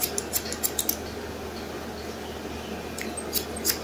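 Hair-cutting scissors snipping hair, faint: a quick run of snips in the first second, a pause, then a few more near the end.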